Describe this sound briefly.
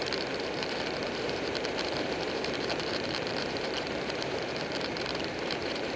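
Buell 1125R V-twin motorcycle riding at steady road speed: continuous wind rush and road noise with the engine running underneath, level and unchanging.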